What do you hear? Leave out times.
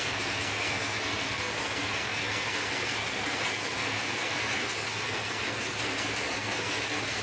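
Tractor's diesel engine running steadily with a fine rapid clatter while it drives the hydraulic lift that tips a sand-laden trailer.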